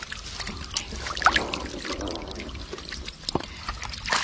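Hands sloshing and splashing in shallow muddy water while groping for a fish, with scattered small sharp splashes and drips.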